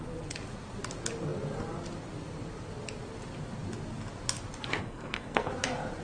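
Scattered light clicks and taps of small parts being handled, as the camera module and its bracket are set against a hexapod robot's metal frame. A cluster of sharper clicks comes in the last two seconds, the loudest just before the end.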